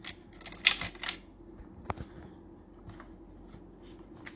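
Hands working on the opened Neato D7 robot vacuum's plastic chassis: a quick cluster of clicks and rattles about a second in, one sharp click around two seconds, then a few faint taps, over a faint steady hum.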